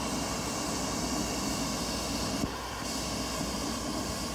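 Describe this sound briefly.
Hypertherm Powermax85 plasma cutter with a replacement hand torch cutting through 1-inch-thick steel.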